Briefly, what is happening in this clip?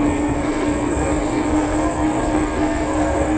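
E-bike rolling along a paved path at about 15 mph, giving a steady hum of one even pitch over a fluttering low rumble of wind on the microphone.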